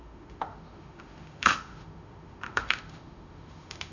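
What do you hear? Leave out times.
Garlic being crushed and peeled by hand on a wooden cutting board.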